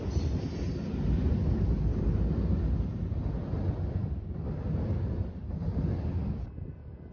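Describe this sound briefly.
BNSF freight train of covered hopper cars rolling past close by, with steady wheel and rail rumble.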